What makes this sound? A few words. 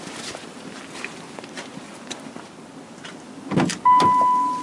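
car door chime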